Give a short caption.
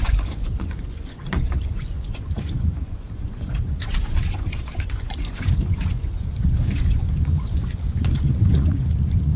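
Wind rumbling on the microphone aboard a small drifting boat.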